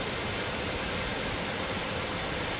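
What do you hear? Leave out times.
Steady rush of airflow and engine noise picked up by a camera riding on the MAGMA drone in flight, with a strong high hiss.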